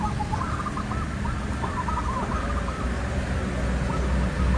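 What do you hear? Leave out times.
Zebra dove (perkutut) cooing in runs of short, wavering notes, over a steady low rumble.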